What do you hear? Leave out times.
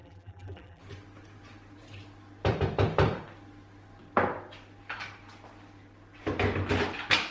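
Clattering knocks of the Krups Prep&Cook's stainless steel bowl and lid being handled: the contents are stirred with a spatula.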